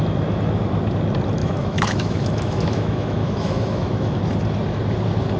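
Small fishing boat's motor running steadily, a low drone under a hiss of water and wind. A short sharp click about one and a half seconds in.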